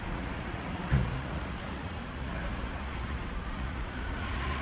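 Outdoor town street ambience: a steady low rumble like distant traffic, with a single knock about a second in and faint high chirps about once a second.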